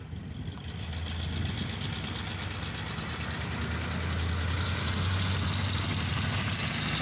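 1987 C30 flatbed truck's 350 cubic-inch throttle-body-injected V8 running at low speed as the truck drives up, its steady engine hum growing louder as it approaches.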